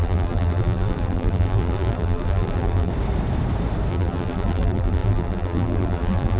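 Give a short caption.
Steady low rumble of a vehicle driving, with road and wind noise.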